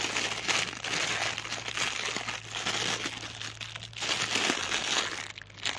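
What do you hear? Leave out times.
Crinkling and crackling of a thin clear plastic packaging bag as hands squeeze and turn it over, in uneven bursts. The bag holds a toy hand-crank fan. A steady low hum runs underneath.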